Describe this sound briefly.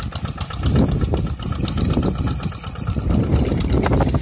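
Single-cylinder diesel engine of a Quick G1000 two-wheel hand tractor chugging steadily with a rapid, even knock while it tills a flooded rice field.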